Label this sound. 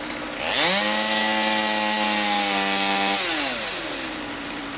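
chainsaw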